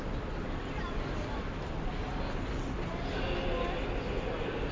berlin main station, hall - berlin, main station, hall
soundmap d: social ambiences/ listen to the people - in & outdoor nearfield recordings
Berlin, Germany, 25 May 2009, 10:28